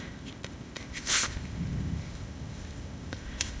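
Handling noise from fitting a metal piping tip and coupler onto a piping bag: a short rustle of the bag about one and a half seconds in, then a few sharp clicks near the end.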